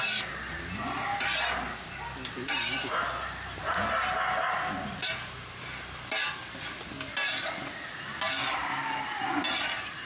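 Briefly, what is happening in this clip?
Metal spatula scraping and turning shredded parotta on a large iron pan, the food sizzling in the oil.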